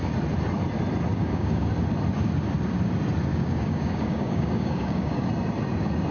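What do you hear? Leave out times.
Freight train of open goods wagons passing close by, the wheels rolling over the rails in a steady, loud rumble.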